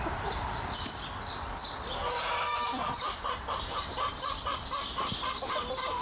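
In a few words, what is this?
chicken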